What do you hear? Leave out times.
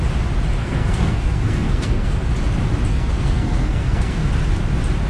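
Steady rumbling running noise inside the cab of an Amtrak passenger train at speed, mixed with the roar of a double-stack container train passing close on the next track.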